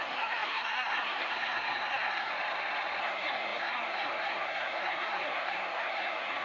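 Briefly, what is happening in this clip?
Model railway diesel locomotives running on the layout's track: a steady mechanical whir and rattle of small motors, gears and wheels on rail.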